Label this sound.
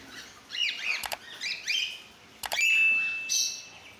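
cockatiel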